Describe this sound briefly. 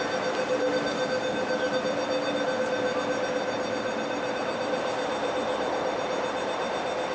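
East Rail Line electric train at the platform, with a steady hum throughout.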